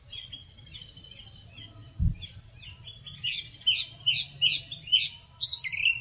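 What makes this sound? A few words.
birds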